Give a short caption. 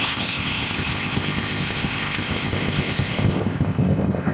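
Motorbike engine running as it rides along a road, with wind rushing over the microphone.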